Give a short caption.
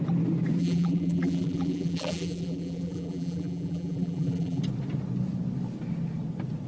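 Inside the cabin of a 2012 Ford Fusion Sport, its 3.5-litre V6 and tyres hum steadily as the car drives slowly over snow, while the turn signal ticks.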